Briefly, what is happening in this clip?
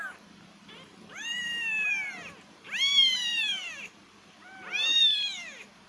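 Newborn kittens mewing.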